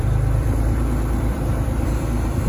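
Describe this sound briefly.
An off-road vehicle's engine running with a steady low rumble.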